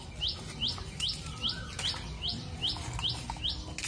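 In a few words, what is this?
bird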